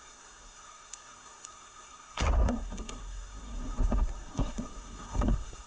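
Band-powered speargun fired underwater about two seconds in: a sudden loud thunk as the shaft is released and strikes into a rock hole. Then several more knocks as the speared shaft knocks against the rock.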